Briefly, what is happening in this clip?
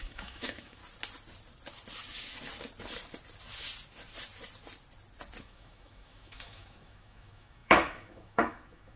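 A bag of coffee beans being handled and opened.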